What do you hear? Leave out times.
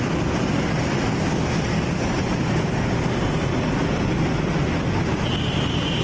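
Steady wind rush on the microphone and road noise from riding on a motorcycle through city traffic.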